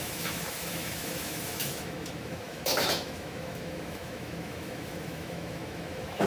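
Steady hum of kitchen machinery, with two sharp knocks about three and a half seconds apart, the second the louder.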